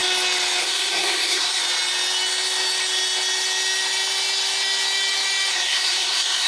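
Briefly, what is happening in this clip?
High-speed handheld rotary tool with a sanding wheel whining steadily as it grinds out the inside of a cast iron turbocharger exhaust housing, porting the outlet.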